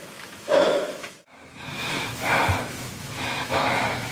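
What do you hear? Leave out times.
A person breathing hard and gasping.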